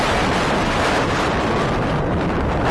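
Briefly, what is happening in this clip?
Wind rushing over the microphone of a rider-mounted camera together with the steady rumble of a Vekoma Suspended Looping Coaster train running along its steel track at speed. The upper hiss surges and eases several times as the train twists through the course.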